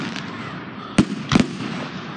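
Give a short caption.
Aerial fireworks display.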